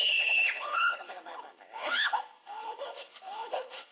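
Toddler laughing while being tickled: a long, high-pitched squeal that breaks off under a second in, then a run of short giggles.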